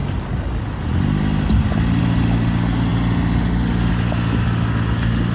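Car engine running at low speed as the car drives slowly away, a steady low hum that sets in about a second in.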